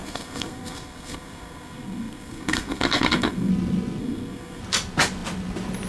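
Gloved hands scraping and rustling in compost while setting soil blocks into small plastic pots: faint scrapes early on, a short run of scratching about two and a half seconds in, and two brief scrapes near the end.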